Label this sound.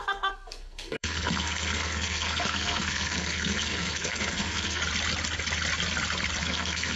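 water feature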